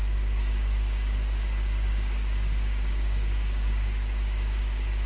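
Steady low electrical hum in the recording's background, with a row of fainter, evenly spaced overtones above it. A faint click comes near the end.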